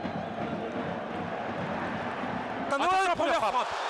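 Steady crowd noise from a football stadium. About three seconds in it swells, with high-pitched hiss, as a shot goes in toward goal.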